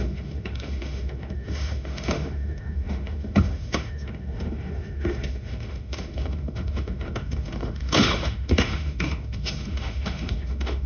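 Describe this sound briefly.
A cardboard box being opened by hand.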